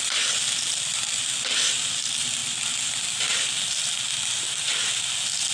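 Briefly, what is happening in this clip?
Grated coconut frying in ghee in a pan: a steady sizzle.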